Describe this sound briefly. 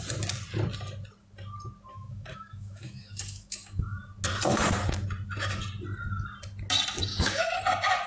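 Pliers and stiff steel wire clicking and scraping against a tabletop as the wire is gripped and bent by hand.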